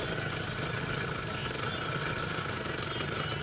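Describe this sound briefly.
A motor idling steadily, an unbroken low hum.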